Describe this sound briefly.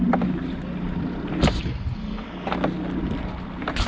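Small boat's outboard motor idling, a steady low hum under a low rumble, with several sharp knocks and clatters as a crab pot rope is hauled in by hand over the side of the aluminium skiff.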